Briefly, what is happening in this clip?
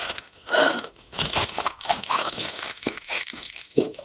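Close-miked chewing of raw yellowtail sashimi wrapped in laver.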